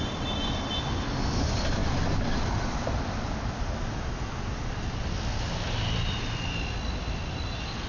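Busy city-avenue traffic noise, with a vehicle passing close by and swelling loudest about one and a half seconds in. Faint, brief high squeals sound near the start and again later.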